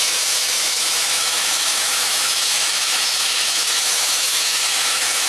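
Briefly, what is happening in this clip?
Steady hiss of the assist-gas jet from a CNC laser cutting head as it cuts brass and aluminium sheet, broken by a few short clicks or dropouts.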